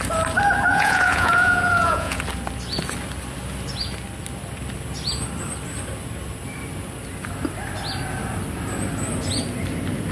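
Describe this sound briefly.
An animal call.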